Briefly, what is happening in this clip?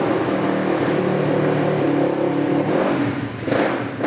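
DC stick welding on steel tube.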